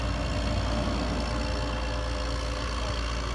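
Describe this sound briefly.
Caterpillar motor grader's diesel engine running with a steady, deep drone as the machine blades cold-mix asphalt along the road, growing slightly fainter as it pulls away.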